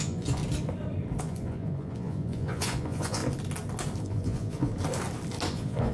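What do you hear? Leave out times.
Cardboard trading card boxes and packs being handled on a mat: a run of light knocks, taps and rustles.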